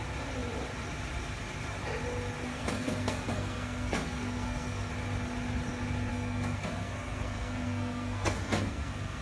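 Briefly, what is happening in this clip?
A 150-ton hydraulic powder compacting press running, its hydraulic pump unit giving a steady low hum. A higher tone cuts in and out several times as the press cycles, and a few sharp clicks and knocks are scattered through.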